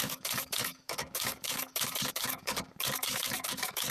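Clacky keyboard keystrokes typing a web address, a steady run of about four clicks a second with a short pause about a second in.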